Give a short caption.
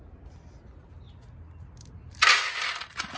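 Dry cat food rattling and rustling out of its bag into a foil tray in three loud bursts, against small birds chirping in the background. Later there is a single sharp knock.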